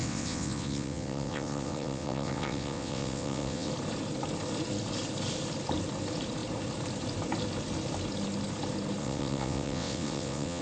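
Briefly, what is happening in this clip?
Onion, ginger and garlic sizzling in hot oil in a pan.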